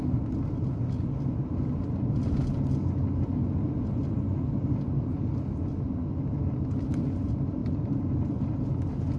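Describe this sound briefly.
Car driving along a road, heard from inside the cabin.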